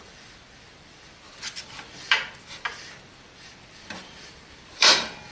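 A few sharp metallic clicks and knocks from a Belmash 2200 thickness planer's cutterhead and its locking latch as they are turned and worked by hand, with the loudest click, which rings briefly, near the end.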